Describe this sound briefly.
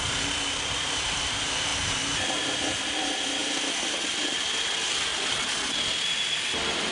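Handheld drill spinning a wire wheel against flux-core MIG weld beads on a hull plate, brushing the flux off down to bare metal. A steady high motor whine runs over the scratchy hiss of the wires on the weld.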